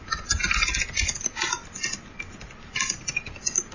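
Typing on a computer keyboard: a quick run of keystrokes in the first second or so, then scattered single keystrokes.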